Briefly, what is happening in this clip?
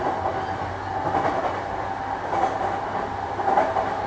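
Running sound inside a JR East E233 series 5000 electric train travelling between stations: a steady rumble of wheels on the rails, a steady tone, and scattered short clicks from the track.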